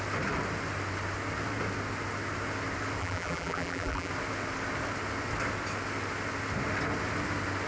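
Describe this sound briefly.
Heavy tropical rain pouring down in a steady hiss, with a few sharp knocks and a low steady hum underneath.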